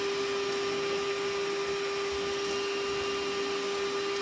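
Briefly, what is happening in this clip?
Cordless vacuum's motor running steadily at medium power: a constant whine over the rush of air.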